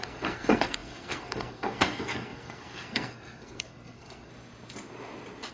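A laptop lid snapping shut with a sharp click, followed by scattered lighter clicks and knocks as laptops are handled and their keys tapped.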